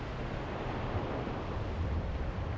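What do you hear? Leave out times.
Small sea waves washing in around the shallows.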